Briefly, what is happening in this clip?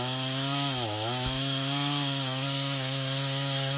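Two-stroke chainsaw cutting through a fallen tree trunk.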